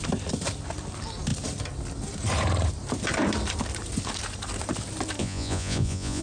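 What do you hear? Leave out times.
Donkeys' hooves clopping irregularly on stony ground as they walk out of a stable doorway.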